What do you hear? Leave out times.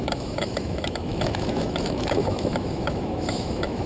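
Handcycle rolling on pavement while being hand-cranked: a steady rumble of tyres and wind.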